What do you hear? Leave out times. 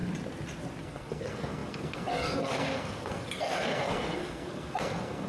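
Concert hall room noise between pieces.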